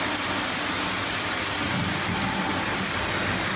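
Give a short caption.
Two-in-one light keel roll forming machine running steadily, its motor and chain-driven forming rolls working steel strip.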